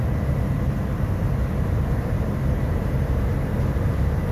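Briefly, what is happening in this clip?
Steady, loud machinery rumble of a ship's engine room, unchanging throughout.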